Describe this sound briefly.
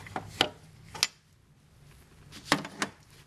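Irregular metallic clicks and clinks of a wrench being worked on a steel brake-line flare nut at a master brake cylinder while it is loosened, with a low steady hum behind.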